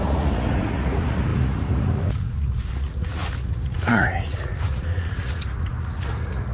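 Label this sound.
footsteps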